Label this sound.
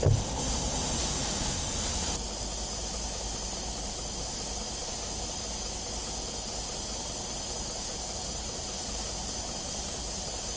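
steam engine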